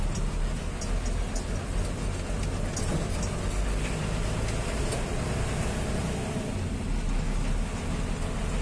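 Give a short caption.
Steady low engine drone and road rumble of a moving road vehicle, heard from on board, with scattered sharp rattles and knocks.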